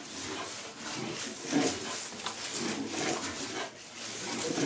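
Paper-covered firework fuse wicks and a paper tying strip rustling and clicking as they are handled, in irregular little bursts.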